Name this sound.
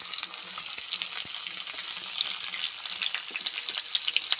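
frying onions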